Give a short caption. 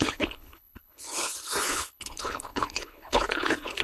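Close-miked eating sounds of spicy noodles.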